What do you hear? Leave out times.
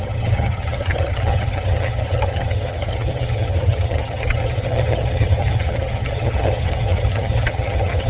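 Mountain bike ridden along a path: wind buffeting the camera microphone as a steady low rumble, with tyre noise and the bike rattling over the rough surface.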